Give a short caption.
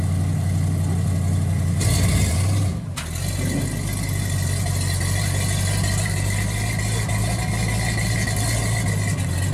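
1950 Ford F-1 pickup's engine idling steadily.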